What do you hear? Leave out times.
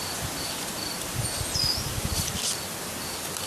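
Outdoor garden ambience.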